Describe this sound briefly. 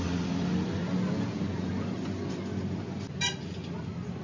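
Road traffic noise.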